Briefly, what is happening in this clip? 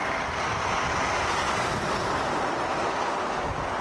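Highway traffic: heavy trucks rolling past at speed, a steady tyre-and-engine noise, with wind gusting on the microphone now and then.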